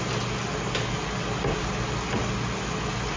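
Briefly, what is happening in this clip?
Kitchen handling sounds: a few light clicks and knocks from a plastic tub and utensils being handled.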